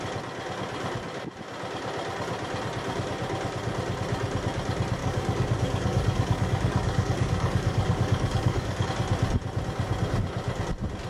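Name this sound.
boat engine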